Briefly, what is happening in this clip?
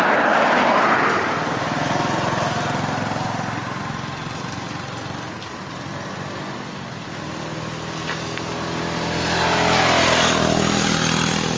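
Road traffic.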